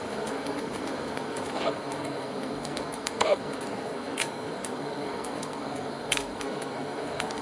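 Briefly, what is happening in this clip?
Metal rake pick scraping in and out of a six-pin solid brass padlock's keyway against a tension wrench, setting the pin tumblers.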